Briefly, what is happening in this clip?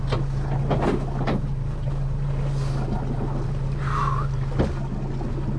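Boat engine running steadily, a constant low drone, with wind noise on the microphone and a few short knocks.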